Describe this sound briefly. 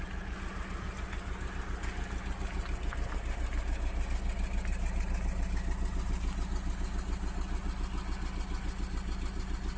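Alfa Romeo 156 2.0 Twin Spark four-cylinder engine idling on LPG, with a steady, even exhaust pulse at the tailpipe.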